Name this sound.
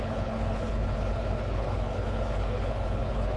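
diesel engine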